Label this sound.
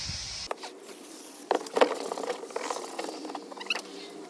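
air hose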